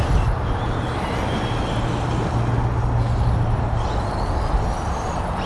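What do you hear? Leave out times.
Electric RC trucks driving on a dirt track: a faint high motor whine that rises in pitch a couple of times, a few sharp ticks early on, all over a heavy low rumble.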